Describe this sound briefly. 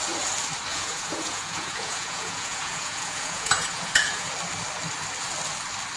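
Raw mango pieces and spices frying with a steady sizzle in oil in a kadhai while a wooden spatula stirs them.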